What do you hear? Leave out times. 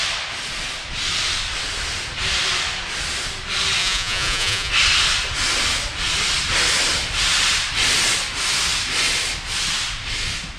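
Loud hiss of steam from a steam locomotive's open cylinder drain cocks.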